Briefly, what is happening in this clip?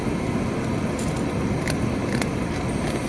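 Cats crunching dry kibble: faint, irregular crunching clicks over near silence.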